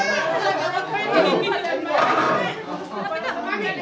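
Chatter: several people talking at once, voices overlapping.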